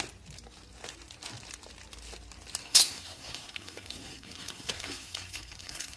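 Black plastic parcel wrapping being torn open and crumpled by hand, with irregular crackling throughout and one sharp, loud rip about two and a half seconds in.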